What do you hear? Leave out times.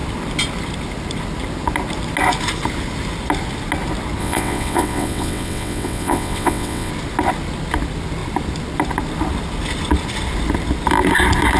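Small fishing boat at sea.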